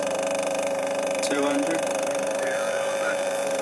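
A small subwoofer submerged in a bowl of water, driven hard with a steady tone, giving a constant buzzing hum at one unchanging pitch.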